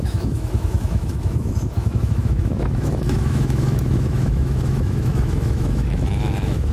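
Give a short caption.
Wind buffeting the microphone with a vehicle's engine running underneath, as the camera rides along a road.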